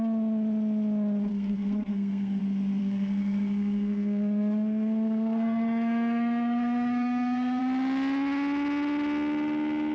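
BMW S1000RR's inline-four engine running at high revs under way. The pitch dips slightly about a second in, then climbs steadily for several seconds as the bike accelerates, and eases a little near the end.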